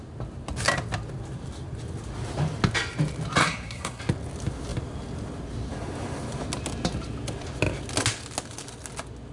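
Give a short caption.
Food-prep clatter: scattered sharp clinks and knocks of utensils and dishes.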